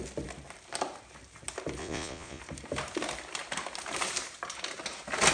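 Paper flour bag crinkling and rustling in irregular crackles as flour is poured from it into a plastic bowl, with a louder rustle of the bag near the end.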